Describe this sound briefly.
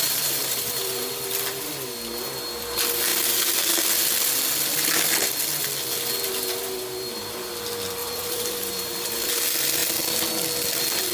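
Bissell bagless upright vacuum cleaner running with a steady motor whine.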